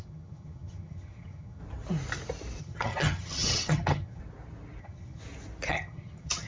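Handling noise: a few short knocks, clicks and rustles, the two loudest thumps a little under a second apart in the middle, with a soft breath near the start.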